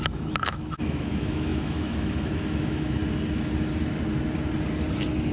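Steady low engine drone with a constant hum, with a few sharp clicks about half a second in.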